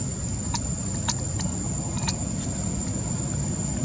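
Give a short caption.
Outdoor ambience: a steady high-pitched insect drone over a low rumble.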